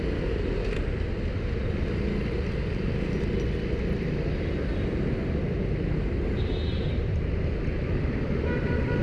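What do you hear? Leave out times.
Steady city street traffic: cars and motorcycles running close by, over a dense low rumble heard from a moving scooter.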